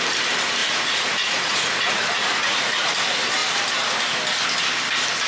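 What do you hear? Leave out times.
Rapid clicking and scraping of a pick turning takoyaki balls in the cups of a cast-iron takoyaki griddle, over the sizzle of the cooking batter.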